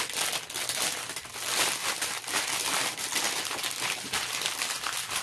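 Continuous crinkling and crackling of a diamond-painting canvas and its plastic cover as it is unrolled and smoothed flat. It is loud enough to drown out talk.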